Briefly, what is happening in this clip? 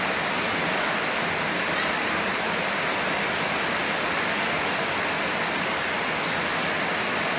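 Shower water spraying steadily onto a tiled bathroom floor, a constant rush of falling water.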